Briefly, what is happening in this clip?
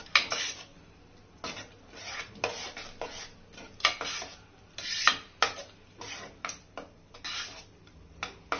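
A metal spoon stirring thick vegetable bhaji in a pressure-cooker pot, scraping and clinking against the pot's sides in quick, irregular strokes.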